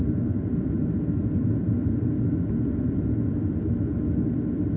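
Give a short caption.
Steady cabin noise inside a Boeing 737-800 in flight: a constant low rumble of its CFM56 turbofan engines and the air rushing past the fuselage, with a faint steady hum.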